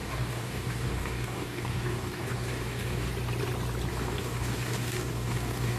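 Meat curry with whole potatoes simmering in a pan on a gas stove: a steady bubbling with small scattered pops, over a steady low hum.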